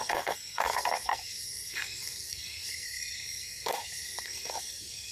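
Hard plastic toy vehicles clicking and knocking as they are set into the plastic bed of a toy dump truck, a few separate knocks over a steady high insect drone.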